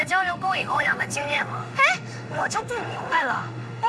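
Speech: a voice talking throughout, over a steady low hum that cuts off suddenly at the end.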